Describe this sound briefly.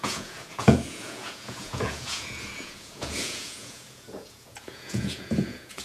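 Plastic seed trays and their clear lids being handled and set down in a larger plastic tray: a run of light clicks, knocks and plastic rustling.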